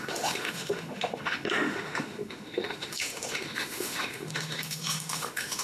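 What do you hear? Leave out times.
A person eating spicy ramyeon: loud, noisy slurps of noodles in long pulls, with chewing between them.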